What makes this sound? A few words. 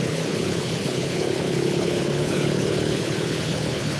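vehicle engine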